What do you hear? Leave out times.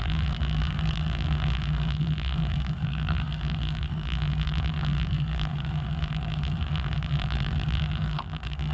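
Wind rushing over the microphone with tyre and road noise from a bicycle riding along rough asphalt.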